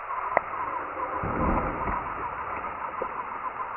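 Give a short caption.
Outdoor field ambience: a continuous chorus of fast, high chirps.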